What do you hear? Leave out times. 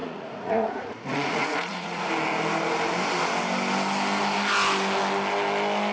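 Small hatchback rally cars at full throttle, engines revving hard up through the gears and lifting off between corners, the pitch climbing and dropping back many times as they pass.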